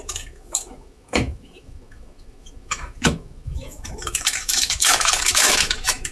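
A few light taps of cards being handled, then the shiny wrapper of a Panini Chronicles baseball card pack crinkling and tearing open, loudest about four and a half to five and a half seconds in.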